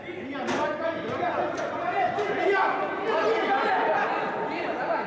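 Several voices shouting and talking over one another, echoing in a large indoor football hall, with a few sharp knocks, typical of a ball being kicked.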